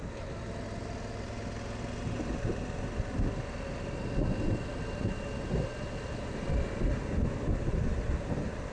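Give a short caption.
Motorcycle engine running steadily while being ridden along a winding road.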